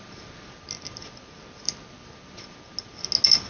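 Light clicks and taps of handling on an aluminium bar clamped in a bench vise: a few faint ticks, then a short cluster of sharper clicks about three seconds in.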